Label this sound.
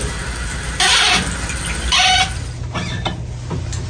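water tap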